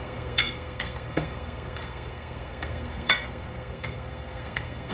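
Metal chopsticks clinking against a stainless steel bowl while stirring jajangmyeon noodles into their black bean sauce: about eight sharp, irregular clinks.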